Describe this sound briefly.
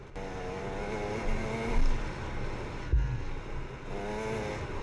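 Husaberg TE300 two-stroke enduro bike's engine being ridden off-road, heard from the rider's helmet.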